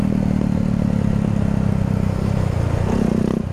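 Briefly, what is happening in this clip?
Motorcycle engine running under the rider, with wind noise over the microphone.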